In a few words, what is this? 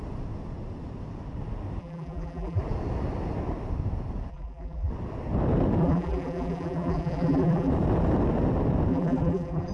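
wind noise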